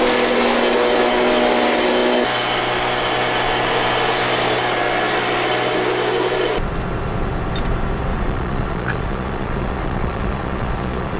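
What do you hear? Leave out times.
Compressed air hissing as dust is blown out of a combine harvester, over a steady engine hum.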